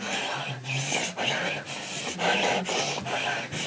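A boy laughing breathlessly, almost without voice: a run of airy huffs, about two a second.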